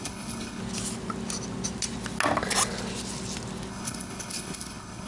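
Handling noise as a baked, stiffened korker ribbon is spun and slid off a wooden dowel: faint rustling, with two or three sharp clicks a little over one and a half seconds in.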